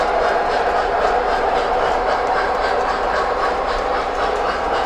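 MTH O scale model freight train rolling past on its track, a steady rumble of hopper-car wheels on the rails with light clicking.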